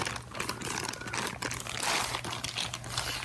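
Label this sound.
sticky notes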